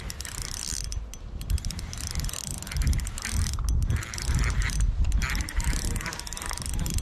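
Fishing reel being cranked steadily as a hooked fish is reeled in, its gears whirring with a fine run of clicks, over wind buffeting the microphone.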